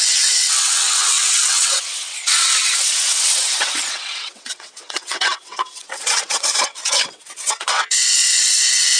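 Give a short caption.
Angle grinder grinding steel square tubing, stripping the coating and old welds off reused cart legs.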